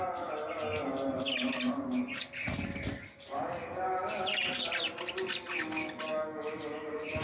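Budgerigars chirping and warbling in the aviary, with two louder sharp chirps about one and a half and four and a half seconds in.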